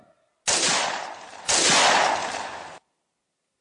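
Two loud, sudden bursts of noise, blast-like, the second louder than the first, cutting off abruptly about three seconds in.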